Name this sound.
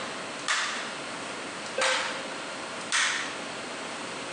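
knocks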